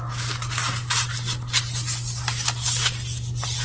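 Soft paper rustling and light taps as the card pages of a handmade junk journal are handled and a page is turned over near the end, over a steady low hum.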